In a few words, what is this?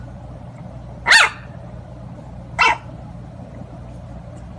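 puppy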